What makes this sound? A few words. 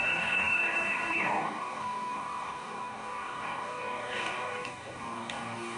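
stepper motor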